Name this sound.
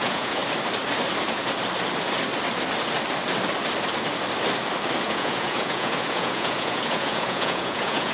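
rain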